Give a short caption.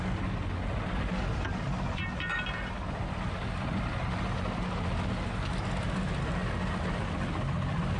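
Boat outboard motor running steadily, a low hum under wind and rushing water, with a few brief clicks.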